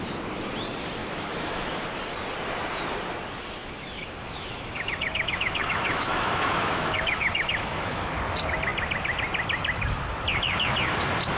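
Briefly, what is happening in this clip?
Surf washing onto a sandy beach, a steady rush that swells now and then.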